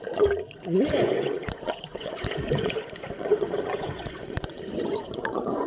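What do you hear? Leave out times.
Sea water heard from underwater.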